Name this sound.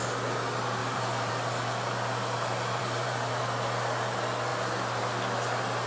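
exhaust fan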